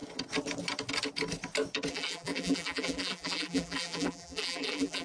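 Spanner working a seized brake pipe union nut loose on a classic Mini's rear subframe: rapid, irregular metallic clicking and ticking.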